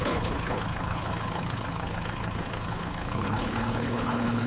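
Tractor engine sound idling steadily, stepping up in pitch a little over three seconds in as the tractor starts to pull. A short click comes just after the start.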